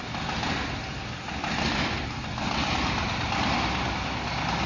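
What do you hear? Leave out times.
Mini wheeled tractor cultivator's engine running steadily at idle, with a rapid even beat of firing pulses.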